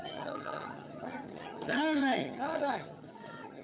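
Men's voices: background chatter with one voice calling out louder for about a second, roughly two seconds in.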